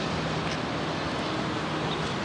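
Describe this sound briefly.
Steady noise of road traffic with a steady low hum.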